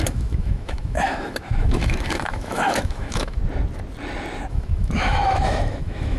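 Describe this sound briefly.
A climber breathing hard while scrambling up steep rock.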